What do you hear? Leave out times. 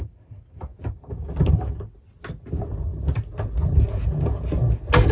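Hand-cranked die-cutting machine (Stampin' Up! Cut & Emboss) rolling a die and cutting plates through its rollers: a low grinding rumble with clicks and one sharp clack of the plates.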